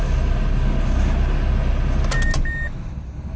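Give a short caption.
2005 Mazda 2 engine idling at about 1,000 rpm.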